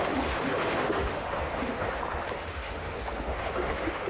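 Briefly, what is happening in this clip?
Water splashing and sloshing as a person wades through shallow water and plunges a bamboo polo fish trap down into it and lifts it out.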